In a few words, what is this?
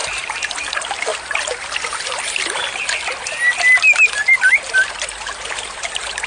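shama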